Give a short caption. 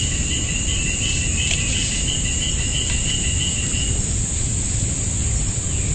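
Insects buzzing steadily at a high pitch.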